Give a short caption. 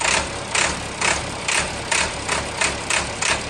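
Massey Ferguson 385 tractor's four-cylinder diesel engine running, its throttle worked by hand at the fuel injection pump.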